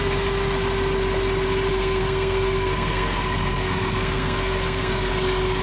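2007 Dodge Grand Caravan's V6 engine idling steadily, with a steady whine over the idle. It runs smoothly, no longer misfiring or dieseling, now that the number two spark plug wire that was shorting to the engine block has been replaced.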